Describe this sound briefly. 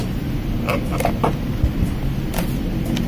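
Scattered, unhurried key presses on a Xiaomi Mi Pad 5 tablet keyboard cover: short soft clicks a few at a time, not continuous typing.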